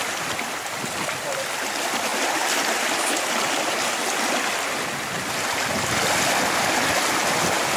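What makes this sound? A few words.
sea waves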